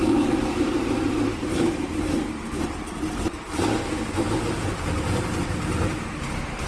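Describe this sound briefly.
Classic Chevrolet Camaro's engine running and being revved just after being bump-started, because the starter cannot turn the flywheel. It runs loud and uneven.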